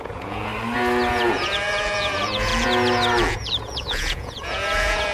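Cows mooing: three long calls, each about a second long, with many short high chirps over them.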